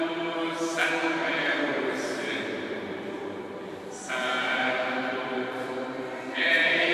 Lisbon, Portugal - Sao Domingos Church
Sao Domingos Church, Lisbon.